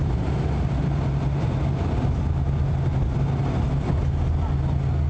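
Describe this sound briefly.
Cabin noise of an ATR 72-500's twin Pratt & Whitney Canada PW127 turboprop engines and propellers during the landing rollout on the runway. A loud, steady drone whose low propeller hum shifts in pitch a couple of times.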